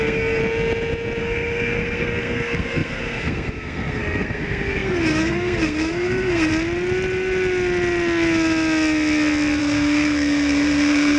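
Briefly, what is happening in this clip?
Racing motorcycle engine heard from onboard, running hard at high revs.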